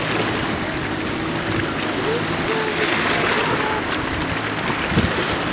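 Seaside ambience: steady wind noise on the microphone over washing sea water, with a faint low hum of distant boat engines; the wind rumbles in gusts near the end.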